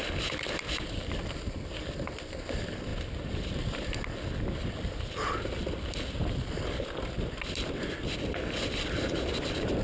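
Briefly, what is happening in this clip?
Mountain bike ridden fast down a dirt forest trail: wind buffeting the camera microphone over the rumble of tyres on dirt, with the bike rattling and knocking sharply here and there over bumps and roots.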